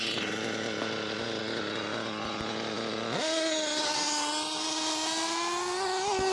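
Small two-stroke nitro engine of a Losi 8IGHT-T 3.0 RC truggy idling steadily. About three seconds in it is throttled up sharply and held at a high, slowly rising pitch, then backs off near the end.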